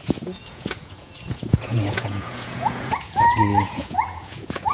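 Steady high-pitched drone of insects in the plantation. Over it come short rising yelps, several in quick succession from about three seconds in.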